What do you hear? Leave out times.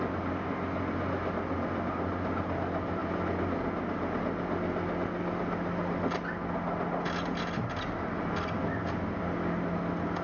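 Interior running noise of a JR 201-series electric train, heard inside a motor car: a steady low hum of the traction motors and wheels on rail with a few faint steady tones.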